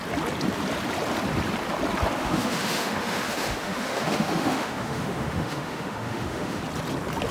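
Shallow river water rushing and splashing around a boat as it is worked over a shoal, with wind on the microphone.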